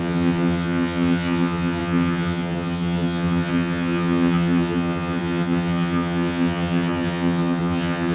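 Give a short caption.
Loud, steady jet-engine noise from an Airbus A330-200 powered by GE CF6-80 engines, heard during pushback by a tow tug.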